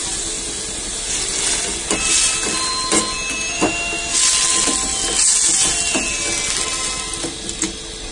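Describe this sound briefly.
Instant noodles simmering in water in a frying pan with a faint sizzle.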